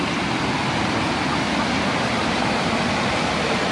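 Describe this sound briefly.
Muddy floodwater rushing in a torrent over a stone wall and churning below it: a steady, unbroken rush of pouring water.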